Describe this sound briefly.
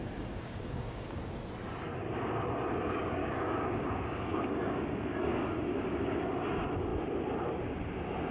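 A Boeing 777-300ER's twin GE90 turbofans at climb power as the jet climbs away after takeoff: a steady jet roar with a whining tone that slowly falls in pitch.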